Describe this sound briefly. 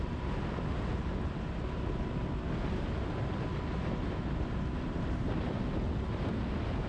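Steady, loud wind rumble buffeting an action camera's microphone on a moving motorbike, with engine and road noise running underneath.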